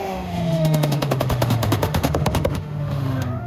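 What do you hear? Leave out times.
Loud import race car engine revving with a fast, even stutter of exhaust pops.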